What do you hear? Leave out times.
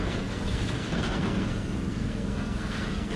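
Roofers working on a steel barn roof overhead: irregular knocks and clatter from the metal roofing panels over a steady low hum.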